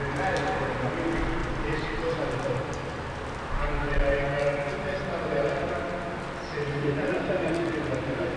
On the very first day of enforced confinement, police cars towing PA systems circulated around Spanish cities, booming out a prerecorded message announcing the lockdown. It sounded rather ominous, particularly to those of us who had recently watched the "Chernobyl" series.
It caught me rather unprepared - I had to rush out to the balcony, recorder in hand, and set levels and ride gain as I went. Thus the technical issues with the recording. Still, it was as good as a run-and-gun recording could go, and, listening back, it does seem to irradiate that sense of shock of the first days of the quarantine.
Burgos, Castilla y León, España, 16 March 2020, 20:45